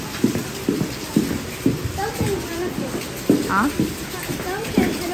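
Footsteps on a wooden boardwalk, about two steps a second.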